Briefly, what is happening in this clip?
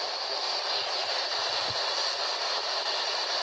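P-SB11 spirit box putting out a steady, loud hiss of white noise and radio static, with a few faint, brief low blips.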